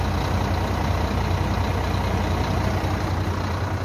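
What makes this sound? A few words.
bus engine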